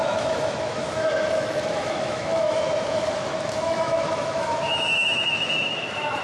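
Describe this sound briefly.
Basketballs bouncing on a hard court, with voices in the background.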